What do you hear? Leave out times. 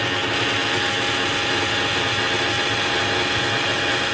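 Small geared motor of a slowly turning display turntable running steadily: a continuous mechanical whir with a few steady tones and no change in speed.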